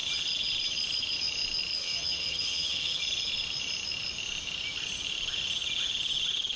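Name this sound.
insects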